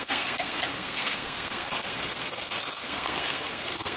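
Scissors cutting through a fabric quilt binding strip: a few faint, scattered snips and blade clicks, with a small cluster near the end.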